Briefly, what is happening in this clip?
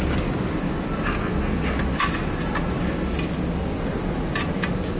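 A few light metallic clicks and taps of two steel circular saw blades being handled and laid against each other, over a steady low hum.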